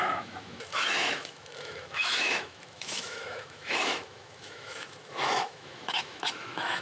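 A person eating spicy ramen noodles: about six loud slurps and noisy breaths through the mouth, each about half a second long, with a few short clicks near the end.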